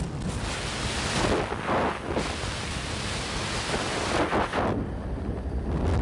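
Wind blasting across a handheld phone's microphone on a moving motorcycle at highway speed: a loud, even rush of noise with stronger gusts about one and a half seconds in and again about four and a half seconds in.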